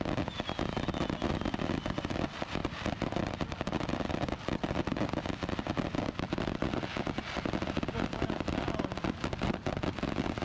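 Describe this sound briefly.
Fireworks display: a dense, continuous barrage of bangs and crackling, with a few brief falling whistles.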